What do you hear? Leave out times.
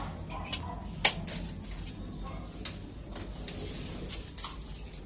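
Scattered sharp metallic clicks and light knocks, about half a dozen.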